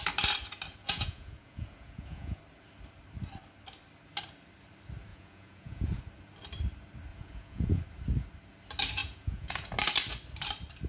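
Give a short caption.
A pair of steel F-clamps with wooden handles being handled, giving irregular metal-on-metal clinks and knocks.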